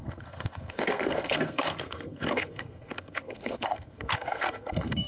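Irregular clicks, knocks and crunches as the plastic hull of an RC racing speedboat is set down and handled on loose gravel.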